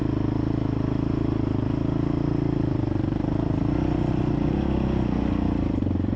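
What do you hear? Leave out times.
Off-road vehicle's engine running steadily at a fairly even pitch while riding a rough trail.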